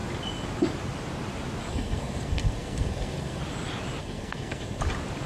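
A few sharp slaps and taps from a small freshly caught fish flapping on the line and being handled. The loudest come just at the start, with single ones about half a second in and near the end. A faint outdoor background runs underneath, with one short high chirp under half a second in.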